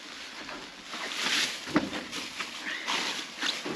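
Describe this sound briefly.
Plastic trash bags and loose rubbish in a metal dumpster rustling and crinkling as someone shifts them about, with scattered knocks and clunks.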